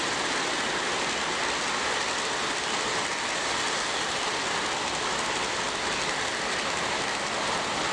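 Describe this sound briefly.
O-gauge model freight train rolling past close by: a steady rushing clatter of metal wheels on metal track.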